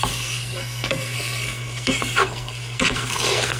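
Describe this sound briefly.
A spoon stirring thick maja blanca (coconut-milk and corn pudding) in a cooking pot, scraping through the mixture with irregular clinks and knocks against the pot's sides.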